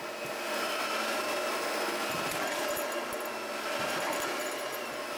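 Oreck XL upright vacuum cleaner running steadily as it is pushed over a braided rug, louder from about half a second in, with a few light knocks.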